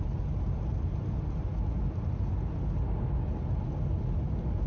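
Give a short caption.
Cadillac ATS-V's twin-turbo V6, heard from inside the cabin at steady highway speed.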